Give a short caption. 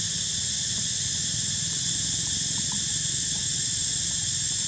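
A steady, high-pitched insect drone.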